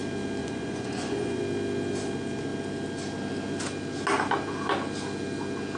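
Small plastic Kinder Surprise toy figure being handled and set down: three sharp plastic clicks close together about four seconds in, over a steady low hum.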